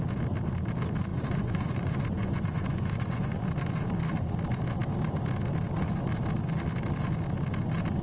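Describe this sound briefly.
Steady cabin noise inside a Boeing 777-300ER in the climb: its GE90-115B engines at climb power and the airflow over the fuselage make an even, loud low rumble with faint steady tones above.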